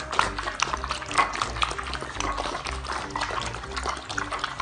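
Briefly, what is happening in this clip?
Several puppies eating from bowls together: a busy, irregular run of quick wet lapping and slurping clicks.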